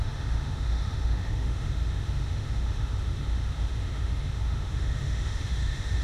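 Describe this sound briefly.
Wind buffeting the microphone, a steady low rumble, over the faint steady hiss of a heat gun running.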